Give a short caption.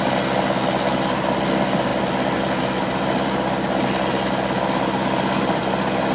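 Robinson R22 helicopter's four-cylinder Lycoming piston engine and rotors running at a steady, even speed while the helicopter sits on the ground before take-off.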